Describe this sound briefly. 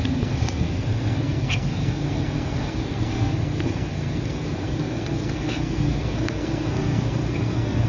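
Steady low background rumble with scattered faint short ticks and clicks; no meowing.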